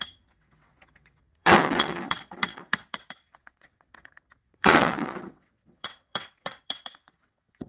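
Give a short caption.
Small hammer tapping river pebbles down into a sand bed.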